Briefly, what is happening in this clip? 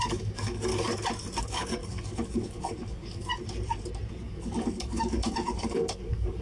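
Scattered clicks, taps and light knocks of metal and plastic parts being handled and screwed together as a height-measuring rod is fitted to a weighing scale's column.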